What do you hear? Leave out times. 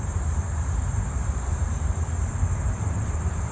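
Steady, high-pitched drone of an insect chorus that runs without a break, over a low, uneven rumble.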